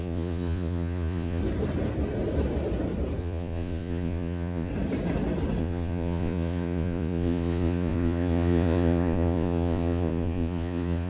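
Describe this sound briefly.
Freight train's tank cars and covered hoppers rolling past at close range: a continuous loud rumble with the clickety-clack of steel wheels over the rail joints.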